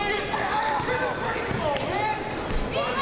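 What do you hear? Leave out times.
Live basketball game in a gym: the ball bouncing on the hardwood court under a steady din of spectators' voices and shouts, echoing in the large hall.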